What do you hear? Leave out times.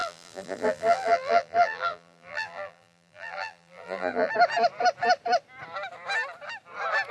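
Goose honking and clucking.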